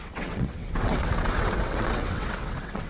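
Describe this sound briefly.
Mountain bike riding down a muddy trail: tyres running over wet dirt, with the bike knocking and rattling over rough ground several times.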